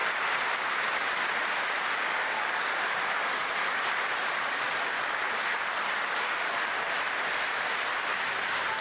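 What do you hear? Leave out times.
A large crowd giving a long standing ovation, many people clapping at once.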